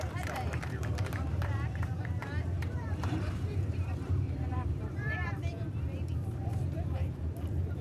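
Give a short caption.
Indistinct voices of people talking over a steady low engine drone.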